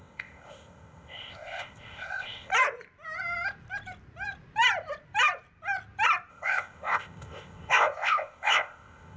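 A dog whining and yipping in quick, short, high cries that bend up and down, broken by sharper, louder yelps about two and a half seconds in and again between about four and a half and eight and a half seconds in.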